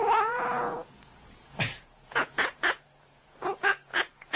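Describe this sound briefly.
A cat vocalizing.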